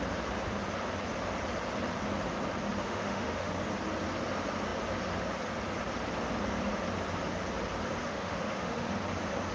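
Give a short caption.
Steady background noise: an even hiss with a low hum under it, holding level, with no distinct events.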